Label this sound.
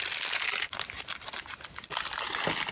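plastic bag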